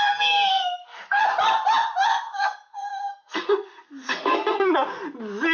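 Uncontrollable, high-pitched laughter that stops and starts in repeated fits.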